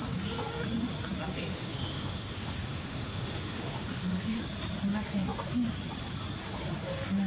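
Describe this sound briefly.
Steady high-pitched insect chirring.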